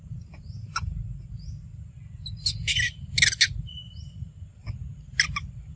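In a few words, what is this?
animal calls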